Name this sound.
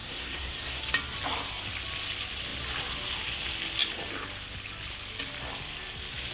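frying fish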